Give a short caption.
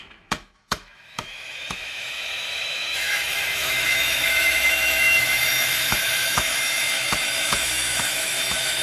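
Sawing: about seven quick strokes.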